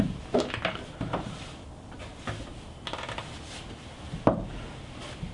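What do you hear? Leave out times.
Spray-foam gun sealing gaps in wall framing: scattered clicks and knocks of the gun and handling, with stretches of hiss as foam is dispensed.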